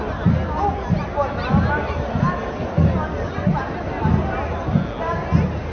Praça do Papa, Belo Horizonte - Demonstration in Brazil to preserve the Amazonian forest
In Belo Horizonte at "Praza do Papa" on last Sunday, people doing a demonstration to preserve the forest. Voices of the crowd, somebody talking on microphone and some drums on the left.
Recorded with an ORTF setup Schoeps CCM4x2
On a MixPre6 Sound Devices
Sound Ref: BR-190825-02
GPS: -19.955654, -43.914702
25 August 2019, 11:30